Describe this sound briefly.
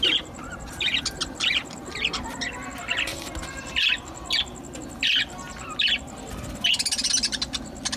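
A flock of budgerigars chirping and chattering.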